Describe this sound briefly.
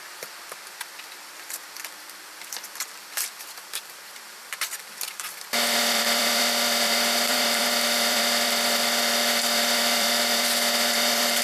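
Old black wall sheathing crackling and tearing as it is pulled off a timber wall by hand, with scattered knocks and rattles.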